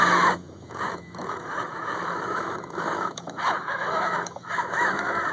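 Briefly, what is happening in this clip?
Axial SCX10 RC crawler's electric motor and gear drivetrain whining in on-and-off bursts of throttle as it churns through mud.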